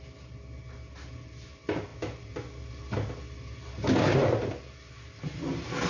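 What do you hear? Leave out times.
Sliced onion frying in oil in an aluminium pressure-cooker pot, stirred with a wooden spoon that knocks against the pot.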